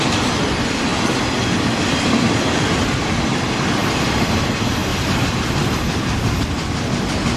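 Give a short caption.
Intermodal freight train's cars, flatcars carrying truck trailers and containers, rolling past in a steady run of wheel-on-rail noise with occasional clicks from the wheels.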